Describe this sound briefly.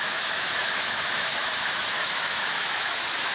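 Heavy hailstorm: hail mixed with rain pelting down in a loud, steady, dense hiss of countless small impacts.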